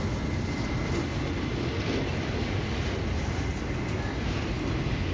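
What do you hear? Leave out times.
Freight train of covered hopper wagons rolling past close by: a steady, loud rumble and clatter of steel wheels on the rails.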